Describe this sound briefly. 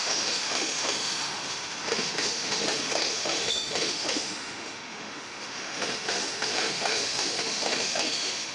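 Freight train cars (covered hoppers and tank cars) rolling past at close range, their wheels clattering over the rail joints.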